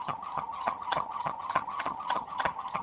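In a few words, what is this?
jump rope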